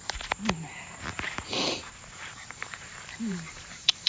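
Cane Corso puppies playing in grass: two short falling grunts and some scuffling and rustling. A few sharp, high chirps come near the end.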